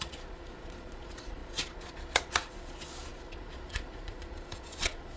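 Cardboard mystery box being opened by hand: scattered rustles, short scrapes and sharp clicks of cardboard, the sharpest about two seconds in.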